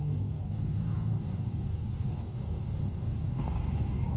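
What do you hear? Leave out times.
Steady low rumble.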